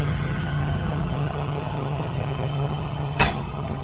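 Steady low background rumble of a workshop, with one sharp click about three and a half seconds in.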